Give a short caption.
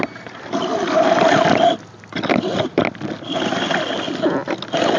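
Electric motor of an RC rock-crawler truck whining steadily under throttle while its mud tires churn through swamp water.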